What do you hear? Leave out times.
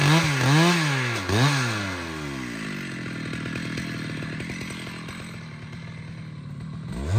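Large professional two-stroke chainsaw cutting into a tree trunk at full throttle, its pitch dipping briefly several times.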